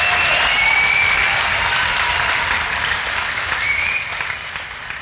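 Audience applause with a few high sliding tones, fading out steadily to near silence at the close of the track.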